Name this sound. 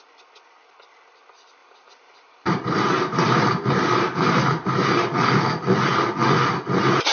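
hand saw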